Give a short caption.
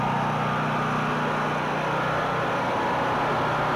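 Honda EB5000 portable generator's engine running steadily at constant speed. It runs well but its alternator puts out no power.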